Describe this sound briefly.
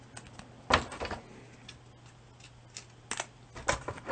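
Scattered light clicks, taps and short scrapes of hands handling a corrugated-cardboard roof model on a foam core.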